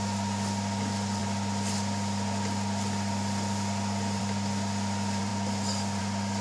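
A steady mechanical hum with a thin high tone running through it. A spoon stirring spices and onions in a steel pot scrapes faintly a couple of times.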